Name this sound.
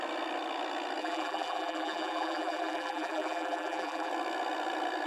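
tractor engine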